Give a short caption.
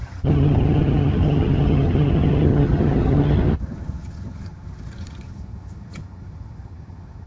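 Low rumble of a moving car's road and wind noise.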